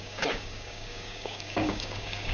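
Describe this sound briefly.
Steady electrical hum from the washing-machine test rig, with scattered knocks and clatter of objects being rummaged through and handled.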